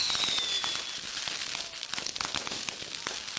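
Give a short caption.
Fireworks going off in a dense, continuous run of crackling and popping, swelling louder in places.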